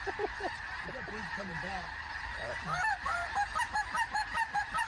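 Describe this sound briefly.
A huge flock of snow geese calling overhead: a constant din of many high-pitched calls, with single nearer calls standing out.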